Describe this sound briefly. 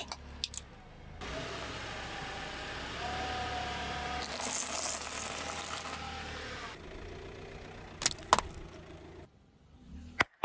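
Car engine idling as its tyre rolls slowly over objects on pavement, with clusters of sharp crunching and cracking as they break under the wheel.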